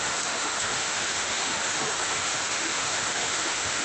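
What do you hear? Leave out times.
Heavy rain falling in a steady, even hiss, with a few sharper drop ticks now and then.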